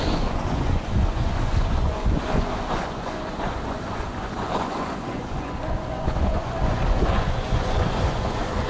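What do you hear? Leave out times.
Wind buffeting a GoPro's microphone while skiing downhill, with the steady hiss and scrape of skis sliding on packed snow, rising and falling unevenly.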